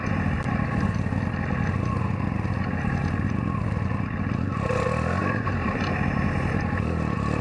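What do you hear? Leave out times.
Kawasaki Vulcan VN800 V-twin motorcycle engine running under way, its revs rising and falling several times as the bike accelerates and changes gear.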